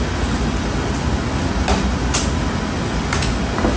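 A few sharp clicks over a steady low rumble: a wooden spoon knocking against a metal stockpot as pieces of raw alligator meat are pushed down into thick simmering sauce.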